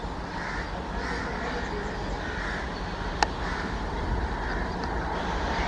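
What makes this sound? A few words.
crow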